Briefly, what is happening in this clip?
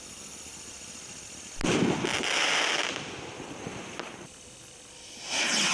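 Aerial fireworks from a Gangsters Coffin crate: a launch whoosh that falls in pitch.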